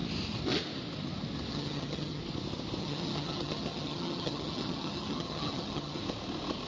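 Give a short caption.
Trials motorcycle engine, heard from the bike being ridden. It revs up and down through the course.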